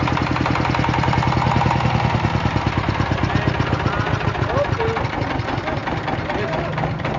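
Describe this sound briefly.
Dongfeng S1115 single-cylinder diesel engine being hand-crank started.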